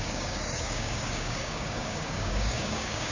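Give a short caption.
Car driving slowly through a flooded street, its tyres pushing through the water in a steady wash over the low sound of the engine.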